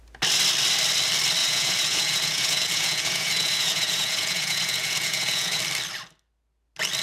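Small electric food chopper running, its blade grinding whole hazelnuts into coarse meal. The motor starts about half a second in, runs steadily for nearly six seconds, stops dead, and is switched on again near the end.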